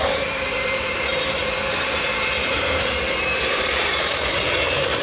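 Handheld electric mixer spinning up, then running steadily with a constant motor whine as its beaters whip egg yolks and sugar in a glass bowl; it slowly grows louder.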